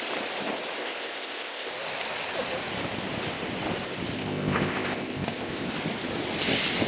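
Choppy sea sloshing against a small boat's hull, with wind on the microphone. A short, louder hiss rises about six and a half seconds in.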